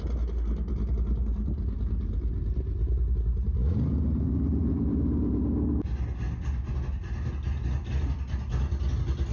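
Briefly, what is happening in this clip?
Car engine running with a heavy low rumble.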